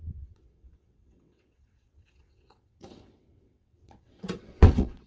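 Paperboard carton being handled: a soft thump, a click, then crinkly crunching of the cardboard about four and a half seconds in, the loudest part.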